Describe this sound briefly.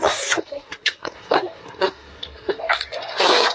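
A person eating smoked chicken with rice and perilla seeds by hand.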